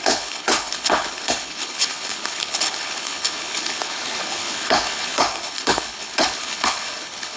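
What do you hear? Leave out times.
A large MXIII bushcraft knife chopping into dead candeia wood.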